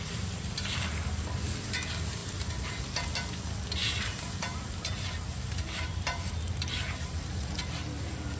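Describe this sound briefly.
Egg dish sizzling in a hot pan while it is stirred, over a steady low rumble.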